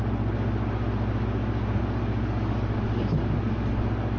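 Steady low hum of room noise, with one short sound about three seconds in.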